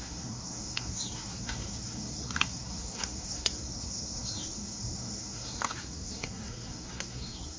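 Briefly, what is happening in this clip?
A steady high insect drone with a handful of short, downward-sliding bird chirps and scattered footsteps on the ground.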